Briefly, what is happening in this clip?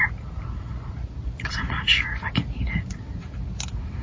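Close-miked ASMR eating sounds: chewing and biting food, with many small clicks and wet mouth sounds.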